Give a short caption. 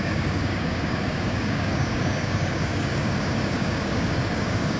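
Whitewater rapids of the Kootenai River rushing below the falls: a steady, even rush of water.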